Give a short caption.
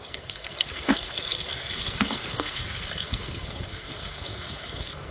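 Cooking oil pouring from a plastic bottle onto raw goose meat in a clay pot.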